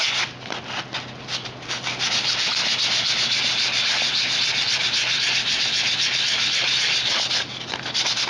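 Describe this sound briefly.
Sandpaper rubbed by hand over the iron-paint base coat of a 3D-printed plastic part, sanding it back. It is a steady scratchy hiss in long stretches.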